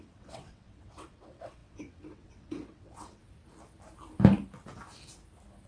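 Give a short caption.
A person chewing and biting food close to the microphone.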